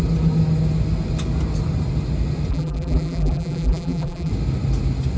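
Steady low hum and rumble inside the cabin of an Airbus A321neo standing at the gate, with its low tone dropping slightly near the end and a few faint clicks.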